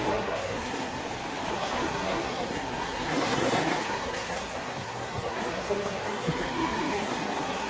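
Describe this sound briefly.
Small Gulf surf breaking and washing up onto a sandy beach.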